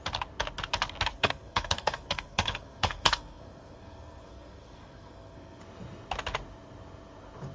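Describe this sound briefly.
Typing on a computer keyboard in short bursts.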